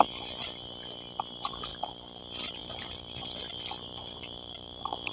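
A steady, high-pitched chorus of night insects, with scattered light clicks and rustles of people moving through undergrowth.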